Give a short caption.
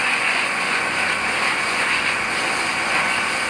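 Fire hose spraying water onto a rescuer's drysuit, a loud steady hiss, with the fire engine's pump engine running underneath.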